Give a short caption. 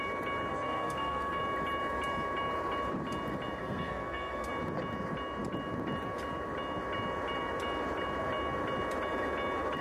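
Diesel locomotives of a standing BNSF light-engine consist, GE units, idling.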